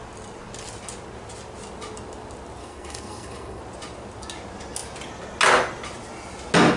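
Ratcheting screwdriver clicking faintly and irregularly as it drives a wood screw into a wooden dowel. Near the end come two loud, sharp knocks about a second apart.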